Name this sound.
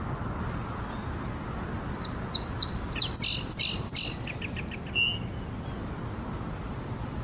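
bird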